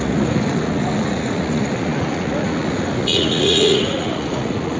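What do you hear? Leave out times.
City street ambience: a steady hum of traffic on the road alongside, with indistinct voices of people nearby.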